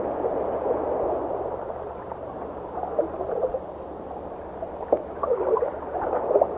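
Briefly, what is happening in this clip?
Underwater water ambience.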